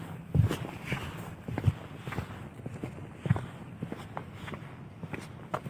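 Footsteps of a person walking on an asphalt path, about one and a half steps a second, growing fainter in the second half.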